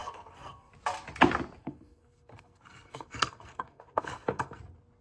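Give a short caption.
Plastic housing parts of a Honeywell space heater clunking and scraping together as the tower is fitted back onto its base.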